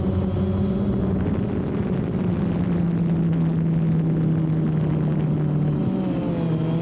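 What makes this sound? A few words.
drone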